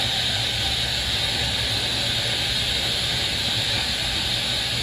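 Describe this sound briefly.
Vapor blasting cabinet's blast gun spraying a steady hiss of compressed air and water-abrasive slurry onto a two-stroke cylinder head, with a low hum underneath. This is the first, stripping stage, set to strip paint and oxidation quickly.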